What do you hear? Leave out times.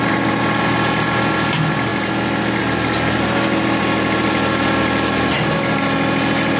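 Kubota B7500 compact tractor's three-cylinder diesel engine running steadily.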